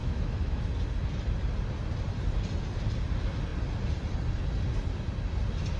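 Steady low rumble of a train rolling past, with a few faint scattered clicks.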